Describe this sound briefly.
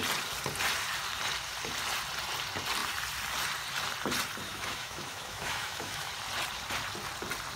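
Pork and carrot pieces sizzling in a wok in a little teriyaki sauce.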